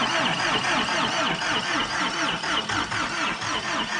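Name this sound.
tractor engine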